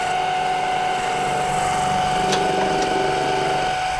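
Mini lathe running with a steady whine while its cutter takes a very light pass across the end of a spinning steel hole punch. A lower hum joins about a second in and stops just before the end, followed by a sharp click.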